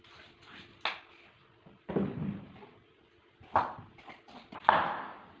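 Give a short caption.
Long striped cucumbers being handled and set down on a wooden chopping board: about six sudden knocks, each trailing off in a short rustle.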